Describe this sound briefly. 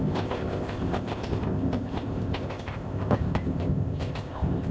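Open-sided narrow-gauge railway carriage rolling along the track: a steady low rumble with irregular clicks and knocks of the wheels running over rail joints.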